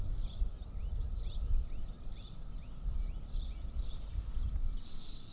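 Wind rumbling on the microphone over a faint steady drone of a periodical cicada chorus, with a string of small rising bird chirps. About four and a half seconds in, a loud high hiss starts.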